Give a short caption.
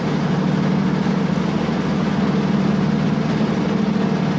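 Cabin interior of a JR Shikoku KiHa 185 series diesel railcar under way: the underfloor diesel engine drones steadily along with the running noise of the train. Its level and pitch hold steady, as at an even cruising speed.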